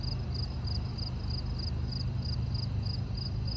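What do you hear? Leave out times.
A passing train receding.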